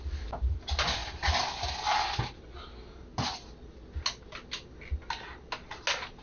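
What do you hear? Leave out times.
Scattered light knocks, clicks and rustling of things and cables being handled and shifted, with footsteps on a wooden floor.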